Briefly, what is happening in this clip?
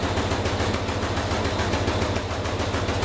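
John Deere 212 garden tractor engine running with fast, even firing pulses while its carburettor is fine-tuned with a screwdriver.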